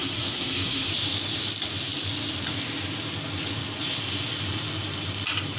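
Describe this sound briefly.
Onion, tomato and ground spices sizzling steadily in hot oil in a kadai as the masala is fried down, with a wooden spatula scraping and knocking against the pan while stirring.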